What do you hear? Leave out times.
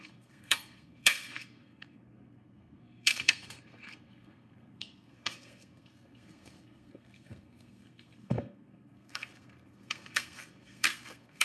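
Plastic crinkling and rustling in short, irregular bursts with sharp clicks, as gloved hands handle plastic while setting out raw ground beef.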